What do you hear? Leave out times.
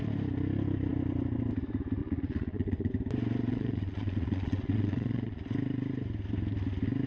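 Dirt bike engine running while riding.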